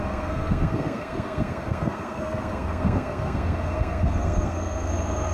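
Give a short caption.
SNCF CC 72000-class diesel locomotive approaching with its coaches, its diesel engine droning steadily and growing louder as it nears.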